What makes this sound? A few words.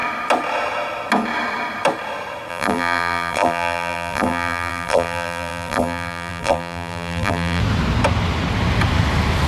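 ticking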